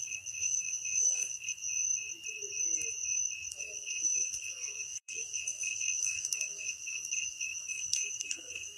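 A cricket trilling steadily in a high, finely pulsing tone, with a faint low murmur underneath.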